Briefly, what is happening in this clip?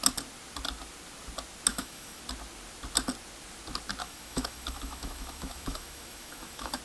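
Typing on a computer keyboard: irregular runs of key clicks with brief pauses between them.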